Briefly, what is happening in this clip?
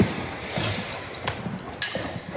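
Labrador Retrievers moving about in wire kennel crates.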